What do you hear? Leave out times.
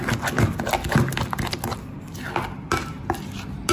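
Plastic stirrer scraping and clicking against a glass bowl while mixing Elmer's glue, confetti and activator into slime as it thickens, with many irregular sharp taps.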